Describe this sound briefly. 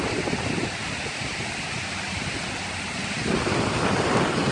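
Wind buffeting a phone's microphone in uneven gusts.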